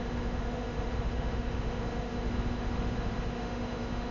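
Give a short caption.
Steady electrical mains hum and buzz: several fixed tones held without change over a low rumble.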